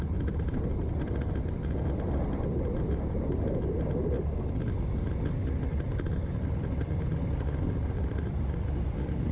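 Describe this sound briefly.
Motorcycle engine running under way, with wind rushing past the handlebar-mounted camera.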